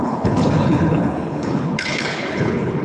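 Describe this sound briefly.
Racquetball rally: the ball is struck by racquets and smacks off the court walls again and again, each hit echoing through the enclosed court.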